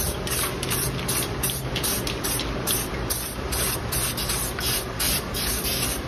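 Aerosol can of black truck bed liner spraying the car's underside, its hiss coming in quick pulses about two to three times a second.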